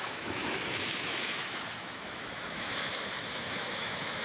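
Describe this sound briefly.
Small sea waves breaking and washing up onto a sandy beach: a steady surf hiss that swells and eases.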